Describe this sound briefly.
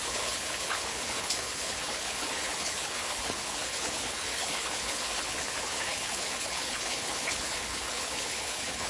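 Steady heavy rain falling in a thunderstorm, with scattered sharper drop ticks.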